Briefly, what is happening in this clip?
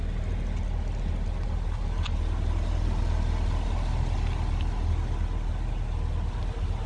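A car engine idling steadily, a low even hum with no change in speed.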